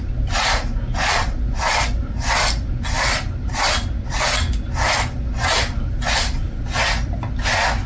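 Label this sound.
dog brush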